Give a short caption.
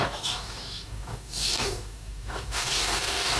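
Handling noise: hands rubbing and sliding over a homemade speaker box and its cables on a tabletop, in several short scuffing strokes with a few light knocks.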